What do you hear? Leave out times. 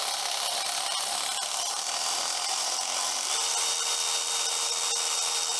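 Power drill spinning the valve spring compressor's threaded rod to back it off and release the compressed valve spring. A steady motor whir that gets louder.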